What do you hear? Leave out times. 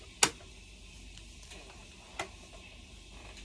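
Scattered sharp clicks, taps and light rustling of hard plastic being handled.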